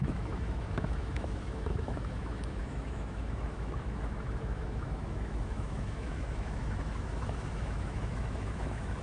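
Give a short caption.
Steady rush of flowing river water, with a few short sharp knocks.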